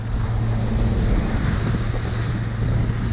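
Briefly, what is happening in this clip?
Yamaha 100 hp outboard on a 2008 Coast Runner 490 running steadily at speed, a constant drone under wind buffeting the microphone and water rushing past the hull.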